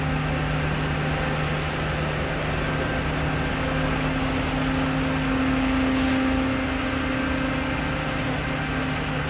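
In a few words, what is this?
diesel engine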